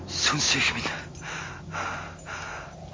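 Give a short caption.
A man gasping for breath in pain: a few sharp, laboured breaths with brief strained vocal sounds.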